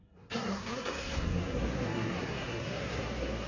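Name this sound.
car engine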